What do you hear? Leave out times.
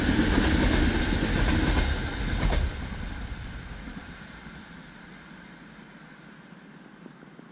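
Passenger train of red-and-white coaches crossing a masonry arch railway bridge overhead.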